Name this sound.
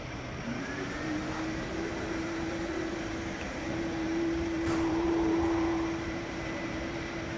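machine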